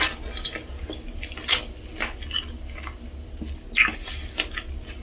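A person biting into and chewing a fresh strawberry close to the microphone: faint wet chewing sounds, with two sharper bites about 2 and 4 seconds in.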